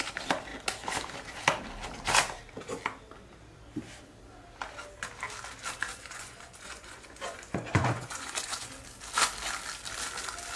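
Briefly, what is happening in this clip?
Packaging of a camera lens cap being opened and unwrapped by hand: crinkling and tearing of the wrapping.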